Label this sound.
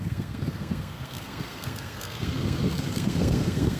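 wind noise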